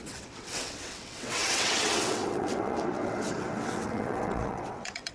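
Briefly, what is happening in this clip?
Thin lavash flatbread rustling and crinkling as hands fold and roll it around shawarma filling.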